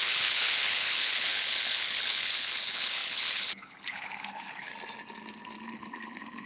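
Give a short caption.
A loud, steady hiss that sounds like rushing water or sizzling.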